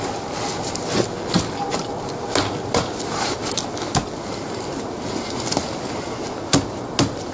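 Irregular sharp clicks and knocks of wood and twigs being handled at a log wall, about eight in all, the two loudest close together about a third of the way in.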